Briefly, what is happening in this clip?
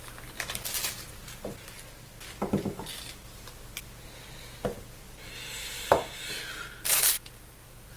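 Plastic packaging crinkling and rustling as small camera accessories are handled.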